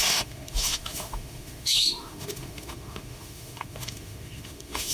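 Hand mixing grated white radish (mooli) with chopped herbs and spices in a plastic bowl: rustling swishes in a few short bursts, the loudest about two seconds in.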